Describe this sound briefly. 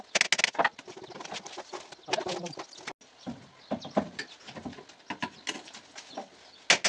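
Irregular knocks and clatter of plywood boards being handled and fitted.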